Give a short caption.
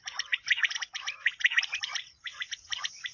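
Common quail calling.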